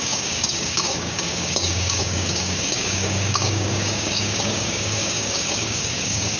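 Schezwan noodles being stir-fried in a wok: a metal ladle stirs and scrapes through them against the pan, with a steady sizzle and repeated clinks of metal on metal.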